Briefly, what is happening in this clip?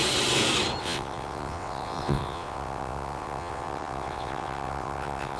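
Cordless drill running into the wooden cladding boards of a shed over a steady background hiss.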